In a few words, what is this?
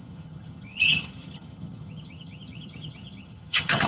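book pages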